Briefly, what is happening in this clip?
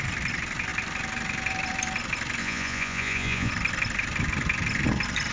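Toyota 2C diesel engine idling with a steady, rapid diesel clatter while its injection pump timing is being set for advance or retard.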